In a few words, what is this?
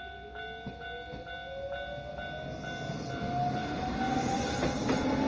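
train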